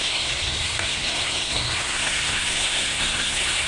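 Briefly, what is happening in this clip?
Whole catfish deep-frying in a wok of hot oil: a steady sizzle with a few small pops.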